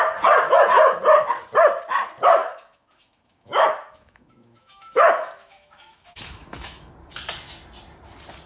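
Small senior Maltese barking in alarm at someone creeping up: a quick run of eight or nine sharp, high barks, then two single barks a second or so apart, then quiet.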